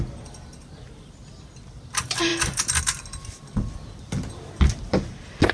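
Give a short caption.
Aloha Breeze ceiling fan running, with irregular sharp clicks and short rattles over a faint low background.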